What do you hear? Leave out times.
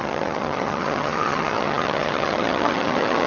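A car running and driving off: a steady engine and road noise.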